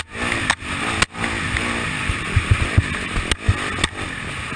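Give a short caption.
AJP SPR 310 enduro bike's single-cylinder four-stroke engine running under load along a bumpy trail, heard from the bike with wind and jolts thumping on the microphone.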